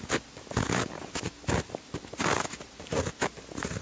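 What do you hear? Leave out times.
A white-ink pen writing Japanese characters on black paper: a faint, irregular run of short strokes as the tip moves across the paper.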